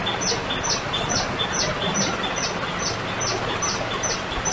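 Steady background hiss with a faint, high-pitched chirp repeating evenly about twice a second, each chirp paired with a softer, lower tick.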